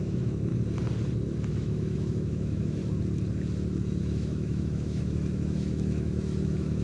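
Steady low hum of an engine running at constant speed.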